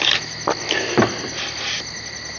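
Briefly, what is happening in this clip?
Steady night chorus of insects and frogs, a constant high trilling.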